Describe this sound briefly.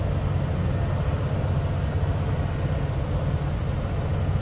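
Steady drone of a BS6 bus's engine and tyres on the highway, heard from inside the driver's cab while driving.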